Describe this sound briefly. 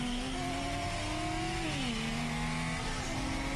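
Single-turbo BMW 335i's N54 3.0-litre inline-six heard from inside the cabin, pulling hard under full throttle.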